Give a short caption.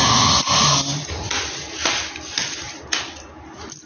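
A man snoring heavily through his open mouth in deep sleep: rough, noisy breaths.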